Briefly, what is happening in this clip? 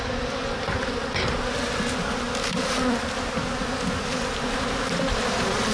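Honeybees buzzing in a steady hum around an opened hive box.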